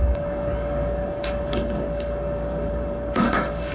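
Scissors picked up and handled on a craft cutting mat: a few faint taps, then one sharp click a little over three seconds in, over a faint steady hum.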